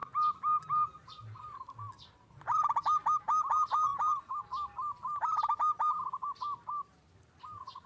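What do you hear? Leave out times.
Zebra dove (perkutut) singing.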